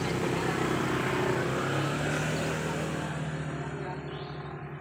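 A motor engine running steadily, growing gradually fainter over the second half.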